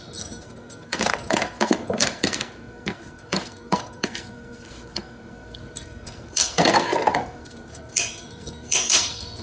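A utensil scraping and tapping chopped boiled egg out of a plastic container into a stainless steel mixing bowl: a string of scrapes, clicks and clinks, with a longer scrape about six and a half seconds in and a sharp clink about eight and a half seconds in.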